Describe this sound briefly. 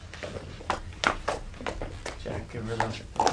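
Footsteps on a stage floor, a series of irregular knocks, with a voice under them.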